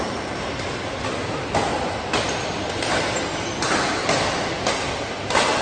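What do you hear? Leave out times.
Badminton rackets striking a shuttlecock in a fast rally.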